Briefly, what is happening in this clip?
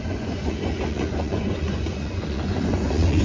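Freight cars of a Union Pacific manifest train rolling past at close range.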